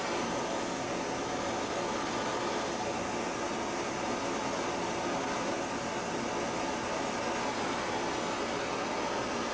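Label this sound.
gas torch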